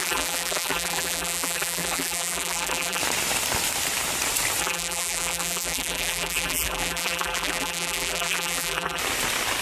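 Steady rain falling on leaves and vegetation, a constant hiss dotted with scattered drip taps, with one louder tap about six and a half seconds in.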